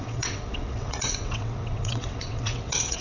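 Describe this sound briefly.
Spoon and fork clinking and scraping on a plate while eating.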